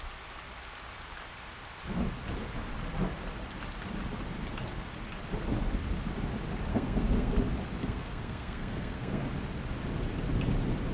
Poznan, Mateckiego Str, under balcony - fluctuating storm
recording under one of the balconies. rain scourging at different strength, various splashes, dripping, gushing. intense strom